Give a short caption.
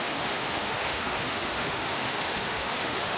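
Dry dock being flooded: water pouring in over the gate and churning alongside a narrowboat's hull, a steady rush. A few light knocks break through.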